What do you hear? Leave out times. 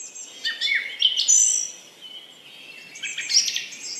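Small songbirds chirping and twittering in two bouts.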